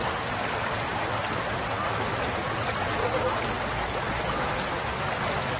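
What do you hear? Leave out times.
Water running over the stones of a shallow, rocky stream riffle, a steady, even rush.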